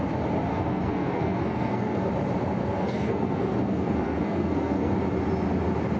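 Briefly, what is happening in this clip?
1979 MTR M-Train (Metro-Cammell electric multiple unit) running at speed through a tunnel, heard from inside the car: a steady, loud, dense running noise from the wheels and running gear.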